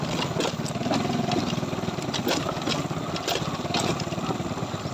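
Small motorcycle engine running steadily while riding over a wooden plank deck, with several sharp knocks and rattles from the planks and bike.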